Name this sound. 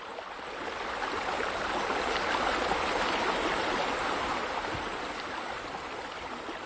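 water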